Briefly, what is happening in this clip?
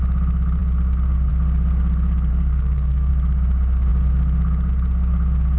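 Railroad speeder (track motor car) engine idling steadily while the car stands still on the track.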